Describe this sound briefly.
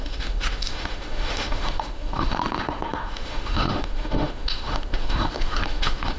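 Close-miked eating sounds: biting, crunching and chewing of a translucent blue block of food.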